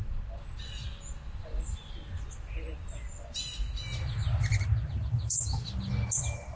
Mid Atlantic US Spring Birds
Variety of East Coast US birds recorded in Spring. Birds at various distances from the mic and a variety of species.
Birds, Birdsong, Environment, Morning, nature